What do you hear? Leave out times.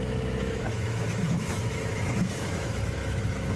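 Motorboat engine running steadily, a continuous low drone.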